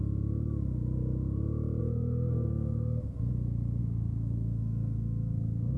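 Benelli TNT 300's parallel-twin engine running at fairly steady low revs while riding, with a brief dip in the sound about three seconds in.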